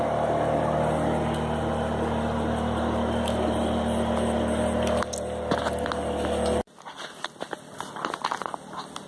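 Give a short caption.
Boat engine running steadily with a low, even drone that slowly grows a little louder.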